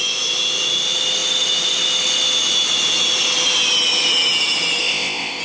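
Su-27SMK's twin AL-31F turbofans running at low power on the ground: a steady high-pitched turbine whine over a rushing hiss. The whine sags slightly in pitch in the last few seconds and fades out at the end.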